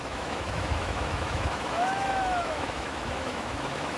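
Steady hiss of rain falling, with some low rumble like wind on the microphone. About two seconds in there is one short voiced call.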